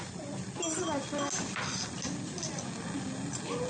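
Background chatter of several people with a handful of sharp clinks, like glass or metal lab equipment being knocked or set down.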